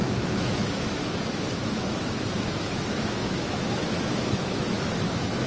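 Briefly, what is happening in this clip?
Steady rain falling on the water of a swimming pool, an even hiss without pause.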